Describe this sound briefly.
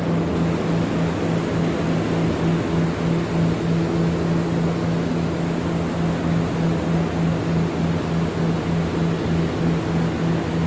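Grain processing plant machinery running steadily: electric motors and bucket elevators giving a loud, constant low hum over an even mechanical rush.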